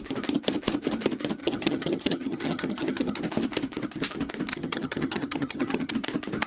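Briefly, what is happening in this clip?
Fuzzy squishy ball shaken very fast, giving a dense, even run of rapid swishing strokes.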